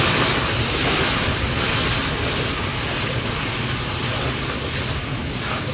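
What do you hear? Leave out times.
Water poured into hot mustard oil and frying masala in an iron kadhai, hissing and sizzling hard as it flashes to steam.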